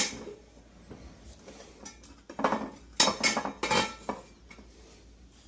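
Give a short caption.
Steel burner tubes from a Burnham ES2 gas boiler clanking and clinking against one another and the boiler's sheet metal as they are pulled out and handled for cleaning, in several bursts of clatter.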